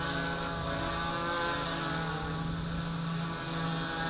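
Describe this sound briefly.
DJI F330-clone quadcopter hovering: its four brushless motors and propellers give a steady multi-tone hum whose pitches drift slightly as the flight controller trims motor speeds.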